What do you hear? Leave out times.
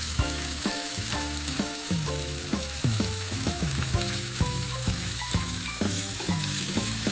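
Raw scallops frying in hot oil with garlic, onion and ginger in a nonstick pan.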